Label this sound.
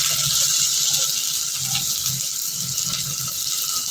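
frying onions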